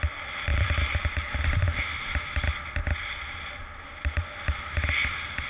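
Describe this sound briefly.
A snowboard sliding and carving over snow: a steady hiss that swells and fades with the turns, broken by frequent sharp knocks and low thumps over the bumpy ride.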